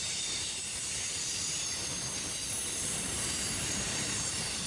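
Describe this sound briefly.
Loaded autorack freight cars rolling by: a steady noise of steel wheels on rail with high-pitched wheel squeal running over it.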